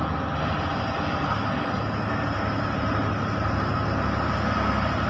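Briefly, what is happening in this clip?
A bus engine running steadily, heard from inside the cabin, over a steady hiss from tyres on the wet road and rain.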